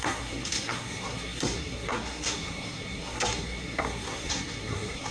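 Hand screwdriver turning a small machine screw into a smart lock's metal interior faceplate: faint, irregular clicks as the bit works in the screw head.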